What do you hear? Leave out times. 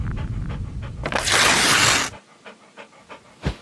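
A dog panting rapidly.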